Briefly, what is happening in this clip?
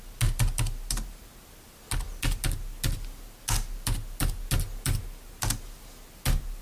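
Built-in keyboard of a Dell Inspiron 15 3000 laptop typed slowly by hunt and peck with the index fingers, keys struck a little harder than needed.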